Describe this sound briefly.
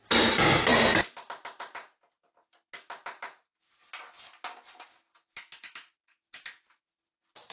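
Hammer striking a steel chisel, chipping plaster and brick out of a wall chase.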